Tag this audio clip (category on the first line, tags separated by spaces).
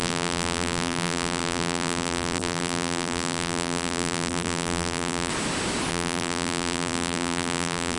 Soundscapes > Nature
modified-soundscape weather-data Dendrophone artistic-intervention data-to-sound nature phenological-recording soundscape field-recording sound-installation raspberry-pi natural-soundscape alice-holt-forest